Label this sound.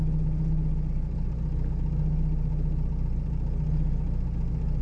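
car engine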